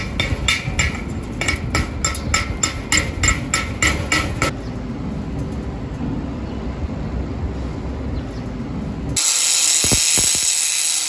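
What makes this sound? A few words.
angle grinder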